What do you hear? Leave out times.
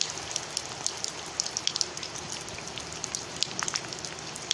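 Heavy rain falling on wet stone paving: a steady hiss dotted with many sharp splashes of single drops.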